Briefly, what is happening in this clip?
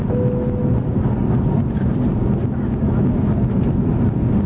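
Jet airliner in flight heard from inside the cabin: a steady, loud rumble of engine and airflow noise.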